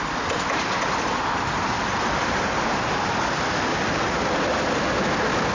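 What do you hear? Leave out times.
A tram running along street rails.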